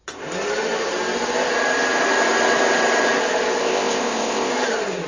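Vintage Hoover Junior upright vacuum cleaner switched on with a click a moment in, its motor and agitator brush roll spinning up to a steady high-pitched whine. Near the end it is switched off and winds down, the pitch falling. It sounds very dry and very powerful.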